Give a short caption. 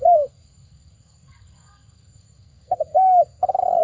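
Spotted dove cooing.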